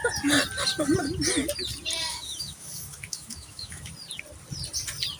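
Birds chirping in the background: a scatter of short, high calls over a quiet stretch, with low voice-like sounds in the first couple of seconds.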